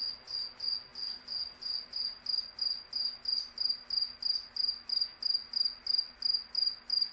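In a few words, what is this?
cricket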